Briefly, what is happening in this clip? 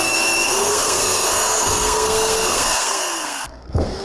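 Corded electric drill running as it bores into pine boards, its motor whine gliding up and down in pitch as the load changes.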